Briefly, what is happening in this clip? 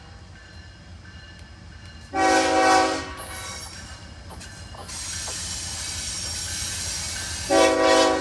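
Diesel freight locomotive's air horn sounding at a crossing.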